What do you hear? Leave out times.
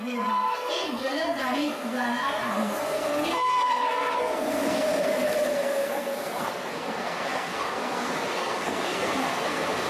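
A WAP-7 three-phase electric locomotive and its express coaches running through a station at speed.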